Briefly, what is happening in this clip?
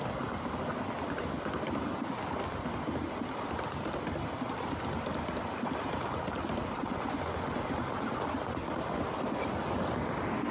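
Ride-on 7.5-inch gauge live steam train running: a steady rumble and clatter of steel wheels and cars rolling over the track, with no pause.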